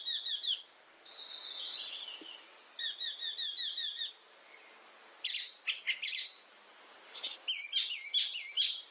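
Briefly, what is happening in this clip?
Icterine warbler singing: first two short trains of fast, rapidly repeated notes.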